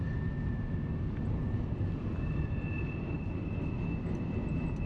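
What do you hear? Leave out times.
Freight train of woodchip hopper cars rolling past, with a steady rumble of steel wheels on rail. High-pitched wheel squeal from flanges on the curve comes and goes over the first two-thirds.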